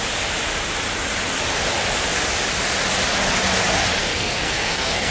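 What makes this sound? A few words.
rain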